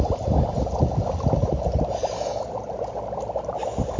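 Dry ice bubbling in a metal bowl of water: a steady, dense bubbling and gurgling as the carbon dioxide gas from the subliming dry ice breaks through the water.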